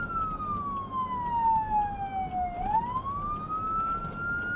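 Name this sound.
siren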